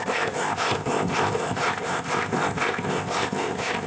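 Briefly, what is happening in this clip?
Iron bar scraped with fast, continuous strokes, dipping briefly a few times. The noise of the metal is what draws sea worms (sasing) up out of the sand.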